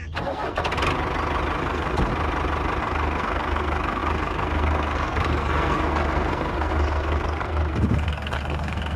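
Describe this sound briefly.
A tractor engine running steadily, with a low rumble and a faint ticking.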